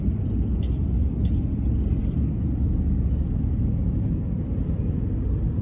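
Black cat purring as its chin is stroked, a steady low rumble that shows it is content.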